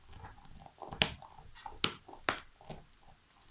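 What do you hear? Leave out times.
Alaskan Malamute gnawing a big turkey bone.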